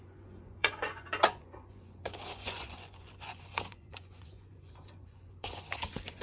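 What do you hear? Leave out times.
Paper crinkling and rustling as the printed card and pleated paper liner of a cookie tin are handled, in irregular clusters of short crackles.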